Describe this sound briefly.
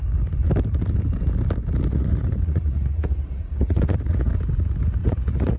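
Wind buffeting the microphone of a moving car, over a low road rumble.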